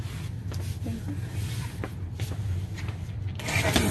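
Box cutter slicing the packing tape along a large cardboard box, with blade and cardboard scraping, and a louder tearing rasp of tape or cardboard near the end. A steady low hum runs underneath.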